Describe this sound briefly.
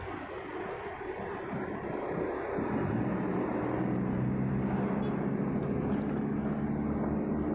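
Motorcycle engine running under way, heard from the rider's seat over road and wind noise.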